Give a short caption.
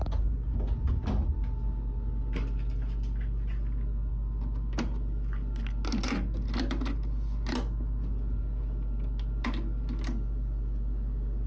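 Sharp mechanical clicks and taps at irregular intervals, some in quick clusters, over a steady low hum.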